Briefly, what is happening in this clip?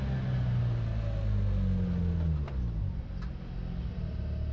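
Mazda RX-8's rotary engine heard from inside the stripped race-car cabin.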